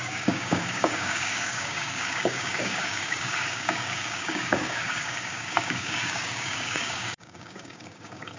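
Palak gosht (spinach with meat in oil) sizzling in a pot while a wooden spoon stirs it, with scattered light knocks of the spoon against the pot. The sound drops off abruptly about seven and a half seconds in, leaving a much fainter sizzle with light ticks.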